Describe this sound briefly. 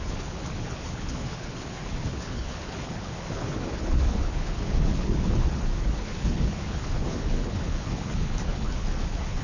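Heavy rain falling steadily.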